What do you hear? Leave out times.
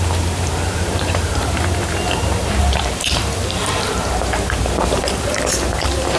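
Close-miked chewing and biting of whole hard-boiled eggs coated in masala gravy, with scattered sharp wet mouth clicks.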